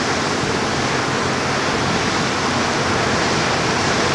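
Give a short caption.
Steady rushing outdoor noise, like wind or moving water.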